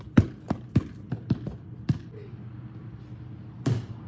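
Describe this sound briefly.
Basketball bouncing on a concrete driveway.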